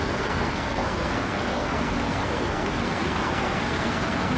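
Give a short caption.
Fountain water jets splashing steadily into a stone basin, with a faint low steady hum underneath.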